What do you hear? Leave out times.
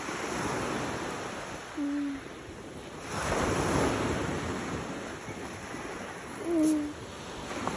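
Surf breaking on a gravel beach.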